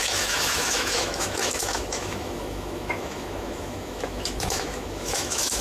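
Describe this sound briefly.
Paper tissue rustling and nitrile gloves crinkling as hands wipe away overflowed resin, in three short spells, with a few light taps in between.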